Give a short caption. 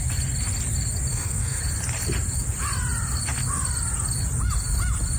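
Outdoor marsh ambience: wind rumbling on the microphone under a steady high-pitched insect buzz.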